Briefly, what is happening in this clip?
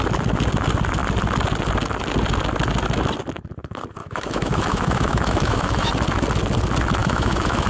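Steady rushing wind and movement noise on a body-worn camera's microphone while walking a dirt forest trail.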